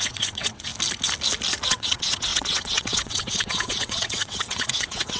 Soundscapes > Nature
Charlie Chaplin the sheep , sucking on a bottle feeding 03/12/2023
Charlie Chaplin the sheep , sucking on a bottle feeding
baby-sheep, bottle-feeding